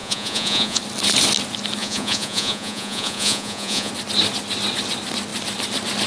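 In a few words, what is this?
touchscreen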